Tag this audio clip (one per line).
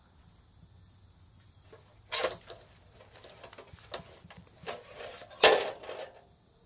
close
clunk
crickets
door
female
footsteps
mail
mailbox
male
man
metal
newspaper
open
paper
porch
shoes
small-town
snail-mail
talk
tennis-shoes
traffic
tv
weather-stripping
woman
wooden-door